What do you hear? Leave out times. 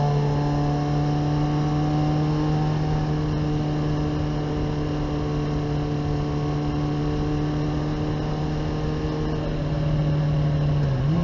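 Kawasaki ZX-9R inline-four sportbike engine with a Remus exhaust, heard from the rider's seat while under way.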